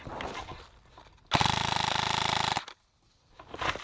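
Airsoft electric M4-style rifle firing one full-auto burst of just over a second, a fast, even mechanical rattle of shots, starting about halfway through.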